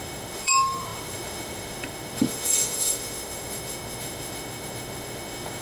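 A single sharp metallic clink with a short ring about two-thirds of a second in. It is followed around two and a half seconds in by a softer knock and a light metallic rattle lasting about a second. These are small steel pistol parts clinking together as they are handled during cleaning.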